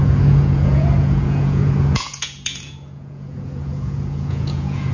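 A steady low hum, then a few sharp clicks of hard plastic and metal about one and a half seconds in, as the distributor rotor is pried off with a screwdriver and the parts are handled on a tile floor.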